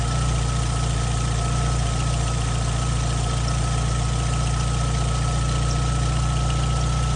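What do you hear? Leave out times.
Volkswagen four-cylinder petrol engine idling steadily, heard up close in the open engine bay.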